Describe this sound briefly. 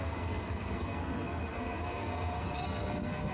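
Electric trams running on street track: a steady low rumble of wheels on rail with the whine of the traction motors.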